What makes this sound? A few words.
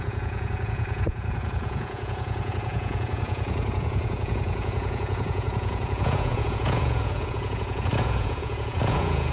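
motorcycle engine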